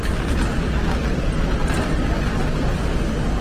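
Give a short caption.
Indoor ambience of a busy warehouse store: a steady low rumble under indistinct shoppers' chatter, with a few faint clicks and knocks.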